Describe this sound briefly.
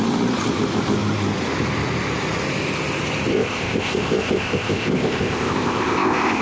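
JCB backhoe loader's diesel engine running loud and open without a silencer (muffler), its speed rising and falling as the machine drives and works the loader bucket. At times there is a scrape of stones as the bucket pushes into a pile of river stones.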